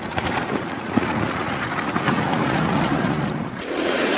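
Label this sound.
siren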